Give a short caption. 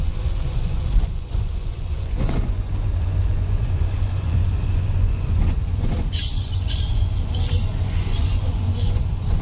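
Car engine and road noise heard from inside the cab while driving, a steady low rumble.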